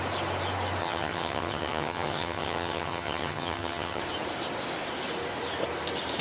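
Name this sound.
bird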